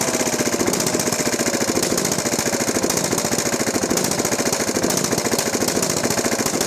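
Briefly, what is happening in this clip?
Lombardini LAP 490 single-cylinder petrol engine on a BCS 20000 walk-behind mower, running unevenly just after a cold start.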